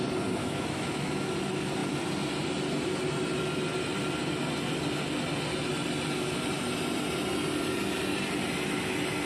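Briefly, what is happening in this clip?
PE pipe extrusion line machinery running, a loud, steady industrial hum with a low drone.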